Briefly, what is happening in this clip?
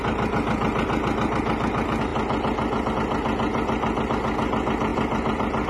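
1957 John Deere 720 Diesel's two-cylinder diesel engine running with a steady, even pulsing beat as the tractor is driven.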